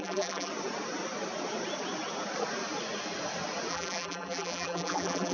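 Steady outdoor ambience: an even hiss with a thin, steady high-pitched tone over it, and a couple of faint clicks about two and four and a half seconds in.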